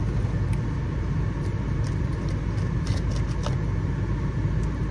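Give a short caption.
Steady low rumble of a parked car running, heard from inside the cabin, with scattered short clicks and crunches from someone eating a snack.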